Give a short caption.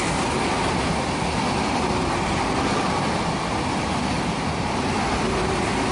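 Frecciarossa 1000 high-speed electric train running past close alongside the platform.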